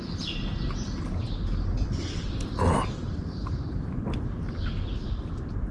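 Outdoor background ambience: a steady low hum with faint bird chirps, and one short louder sound about halfway through, while a man chews a mouthful of food.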